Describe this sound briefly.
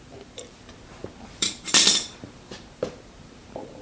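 Metal parts of a drill-press drive being handled and fitted: scattered clinks and knocks of metal on metal.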